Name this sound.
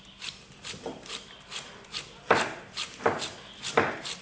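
knife cutting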